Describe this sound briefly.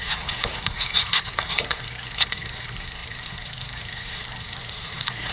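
Off-road 4x4 crawling over boulders.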